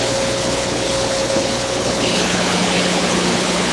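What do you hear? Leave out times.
Steady hum and rush of a fish room's running equipment, pumps and aeration, with an even low drone that does not change.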